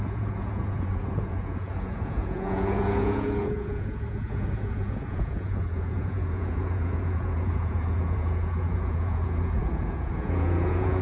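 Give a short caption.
2008 Porsche 911 Carrera S's 3.8-litre flat-six running under way, heard from inside the cabin over road noise.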